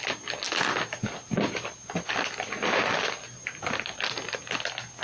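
A plastic cat-treat bag being handled and crinkled, with scattered small clicks and rustles and one sharper knock about one and a half seconds in.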